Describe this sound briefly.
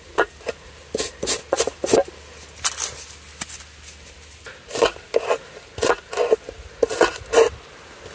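Cooking sounds: irregular clinks and knocks of utensils against pots and pans.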